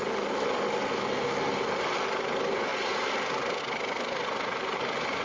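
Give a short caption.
Rescue helicopter hovering close by, its rotor and turbine engines running with a loud, steady noise that holds evenly throughout.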